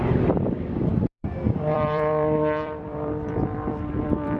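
Aerobatic plane's piston engine and propeller droning overhead, with the sound cutting out for a moment a little over a second in and then coming back as a strong, steady drone.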